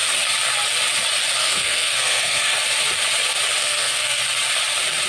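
Hot oil in a wok sizzling and crackling as potato and kohlrabi chunks fry with sliced onion. The sizzle jumps up right at the start as the pieces go in, then eases slowly into a steady hiss.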